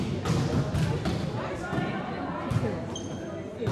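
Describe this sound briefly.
Indoor volleyball in a large sports hall: irregular sharp thuds of a volleyball being bounced and struck, under the players' and onlookers' voices calling and talking.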